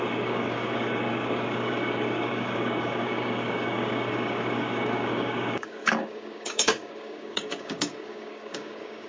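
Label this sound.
lathe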